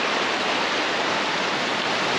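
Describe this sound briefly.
Fast-flowing shallow river rushing over stones, a steady, even rush of water.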